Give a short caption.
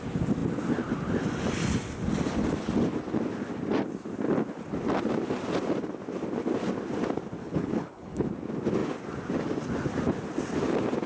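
Wind buffeting the microphone during a ride on an open chairlift, a loud, gusty rushing that swells and falls throughout, with several stronger gusts.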